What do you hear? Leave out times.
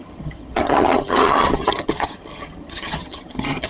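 Long-bladed foam-cutting knife slicing through a thin cardboard box in a series of uneven rasping, scraping strokes.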